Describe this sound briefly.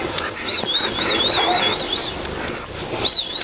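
Bulldog running on a slat treadmill: a steady rumble of the slats and rollers under its paws.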